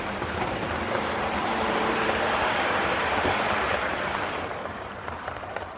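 Model train running past close by: a steady rushing rumble of wheels on track and motor, swelling to its loudest midway and fading away near the end.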